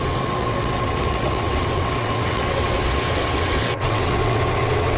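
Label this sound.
hum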